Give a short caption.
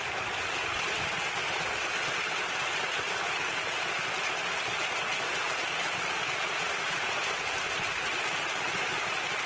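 Water from an acequia irrigation ditch falling down a short drop into a stone-walled pool: a steady, unbroken rush of splashing water.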